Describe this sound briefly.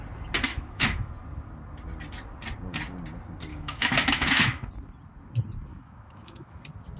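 A thin aluminium roofing sheet being cut by hand: a run of irregular sharp clicks.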